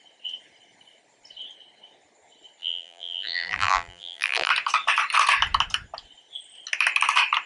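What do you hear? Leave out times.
Typing on a computer keyboard.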